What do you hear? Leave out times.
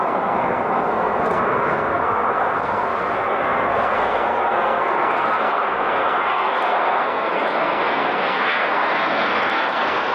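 Boeing 787 jet engines, Rolls-Royce Trent 1000, running loud as the airliner lands and rolls out on the runway.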